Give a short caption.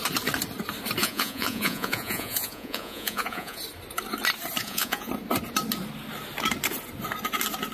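Metal camp pots, lids and mugs clinking and scraping as they are handled and set down.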